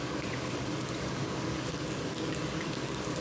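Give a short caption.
Chicken wings frying in hot oil in a pan: a steady sizzle with scattered small pops and crackles, over a faint steady hum.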